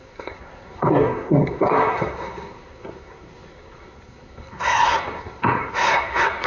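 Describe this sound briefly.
Cordless drill-driver driving screws through drywall into a wood backing strip, in several short bursts with knocks and thumps between them.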